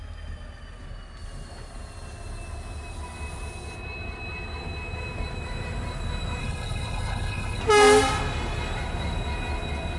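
WDP-4D diesel locomotive, a 16-cylinder two-stroke EMD engine, running light past on the adjacent track: a steady low rumble under a high whine that slides down a little in pitch and then holds. About seven and a half seconds in it gives one short, loud horn blast.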